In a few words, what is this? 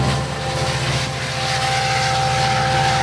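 diesel locomotive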